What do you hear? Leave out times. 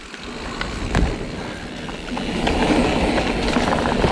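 Mountain bike ridden along a forest dirt singletrack: tyres rolling over the trail and the bike rattling, heard as a steady low rumble.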